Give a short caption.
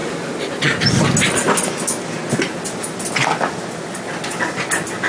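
A small curly-coated dog in bed covers making faint whimpering and breathing sounds, with scattered soft clicks and rustles.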